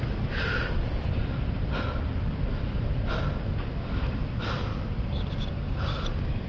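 A climber's heavy, rhythmic breathing, a breath about every second and a half, over a steady low rumble.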